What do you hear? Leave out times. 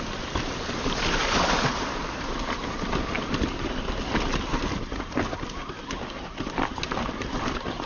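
Mountain bike riding down a rough, rocky trail: tyres rumbling over stones and the bike rattling, with frequent sharp clattering knocks.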